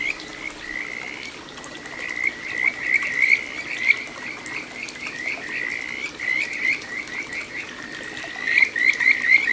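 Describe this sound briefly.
Kajika frog (Buergeria buergeri) calling in breeding season.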